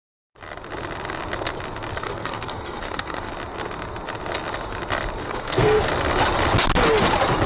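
Car on the road recorded by a dashcam: steady road and wind noise starting abruptly after a short silence, growing much louder about five and a half seconds in, with a few sharp knocks.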